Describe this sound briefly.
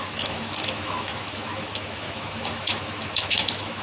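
Small scissors snipping plastic ribbon.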